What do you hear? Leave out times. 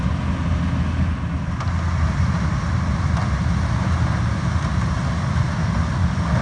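Yanmar HS2000 sugarcane harvester's diesel engine running steadily.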